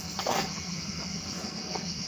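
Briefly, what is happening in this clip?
Mostly near silence with a faint steady high hiss.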